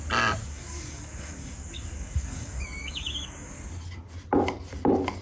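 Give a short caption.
Wooden rolling pin rolling out dough on a wooden board.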